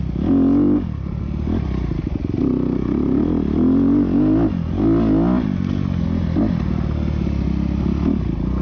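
Honda CRF250RX single-cylinder four-stroke dirt bike engine revving up and down repeatedly as it is ridden along a rough trail. Near the end it settles to a steadier low note.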